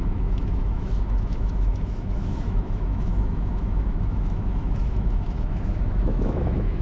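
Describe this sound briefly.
Four-wheel-drive vehicle driving on a rough dirt track: a steady, loud rumble of engine and tyres, with scattered ticks and knocks throughout.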